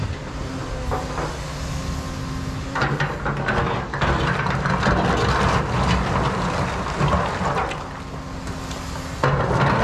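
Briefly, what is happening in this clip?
Cat 335 NG excavator working rock, its diesel engine running steadily under load, with several loud stretches of rough grinding and clattering as the bucket works the stone.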